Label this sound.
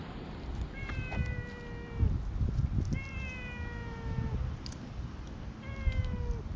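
cat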